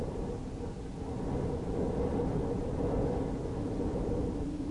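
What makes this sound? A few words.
wind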